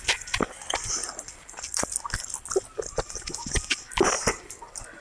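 Close-miked eating: a boy chewing a mouthful of rice and broiler chicken, with irregular sharp mouth clicks and smacks, the loudest about two seconds and four seconds in.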